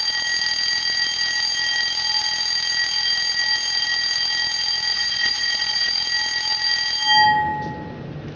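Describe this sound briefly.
12-volt motorised intruder alarm bell from 1987, its motor spinning twin metal strikers against the steel dome.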